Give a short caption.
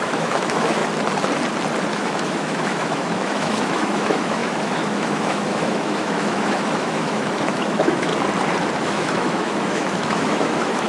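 Steady heavy rain.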